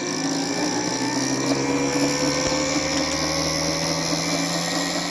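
Electric motor and worm-geared drive of a Scale Model Railways Wabash K5 O scale steam locomotive chassis running, its driving wheels and rods spinning. A steady whirring whine that rises in pitch over the first couple of seconds as it speeds up, then holds.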